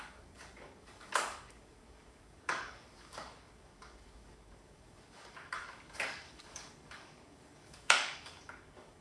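A toddler's fingers picking and poking at a cardboard advent calendar, making about ten small sharp clicks and taps at uneven intervals. The loudest comes about seven and a half seconds in.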